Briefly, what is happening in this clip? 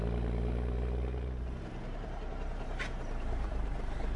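Grain truck's engine pulling under load.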